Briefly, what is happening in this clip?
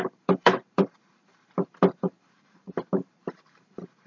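Paintbrush strokes on a stretched canvas.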